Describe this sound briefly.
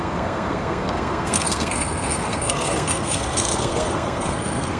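Spinning reel being cranked to bring in a fish.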